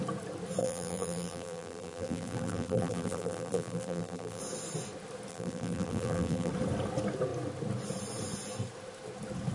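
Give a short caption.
Underwater sound on a reef.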